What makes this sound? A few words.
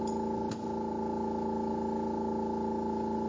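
hum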